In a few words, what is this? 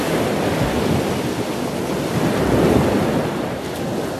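rushing noise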